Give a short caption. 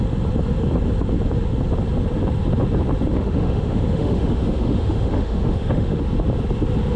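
Wind blowing over a bicycle-mounted camera's microphone while riding, a steady low rumble.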